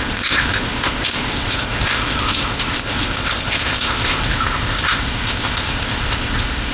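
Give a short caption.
Small plastic clicks and taps from handling a battery-powered toy robot at its battery compartment.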